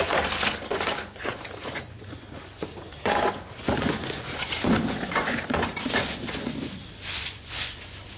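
Personal belongings being handled and packed into a bag: irregular rustling, knocking and clatter of small objects, with a sharper knock near the end.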